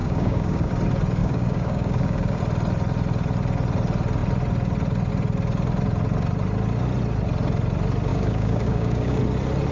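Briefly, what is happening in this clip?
BMW R1250GS boxer-twin motorcycle engine running under way on a dirt track, its pitch rising and falling with the throttle.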